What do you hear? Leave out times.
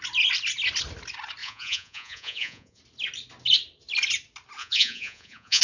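A flock of budgerigars chattering, with constant overlapping warbles, chirps and squawks.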